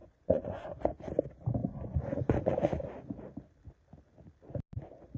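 Handling noise on a phone's microphone: a run of irregular thumps and rubbing as the phone is knocked and turned about, with the sound cutting out for a moment near the end.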